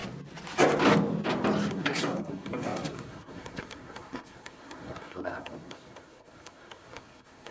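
People talking, not in English, with a loud scraping clatter about a second in as a heavy metal door is passed. This is followed by a run of light footstep clicks on packed dirt as they walk away down the alley.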